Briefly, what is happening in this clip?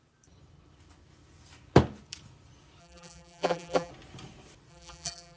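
Kitchen clatter.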